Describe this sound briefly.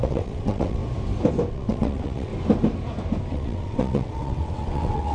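Enoshima Electric Railway (Enoden) train heard from inside the car while running.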